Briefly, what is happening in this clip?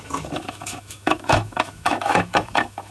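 Plastic toy figurines being handled and set down on a wooden surface.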